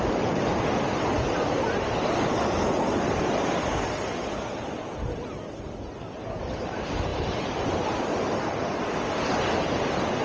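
Ocean surf washing onto the beach, with wind buffeting the microphone. The wash is strong at first, eases about five and a half seconds in, then builds again.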